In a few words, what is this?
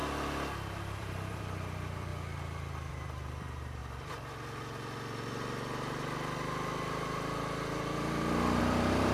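motorcycle engine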